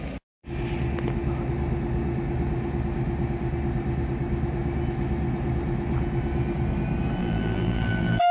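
Electric regional train standing at the platform with a steady hum from its onboard equipment, then one short, sharp horn toot near the end, after which the level drops away.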